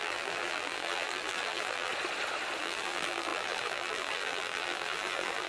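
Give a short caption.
Snowmelt water flowing in a steady, even rush.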